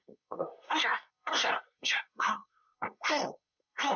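A man's short, sharp hissing exhalations and clipped shouts, about two a second, timed to his punches and blocks while shadow boxing.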